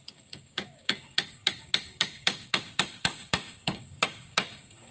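A claw hammer striking a nail into a wooden board: a few light taps, then a quick, steady run of about fourteen hard blows, roughly four a second, stopping just before the end.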